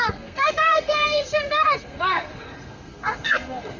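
Young children's high-pitched voices calling out on a football pitch: a run of short calls in the first two seconds, then two more shorter calls before the end.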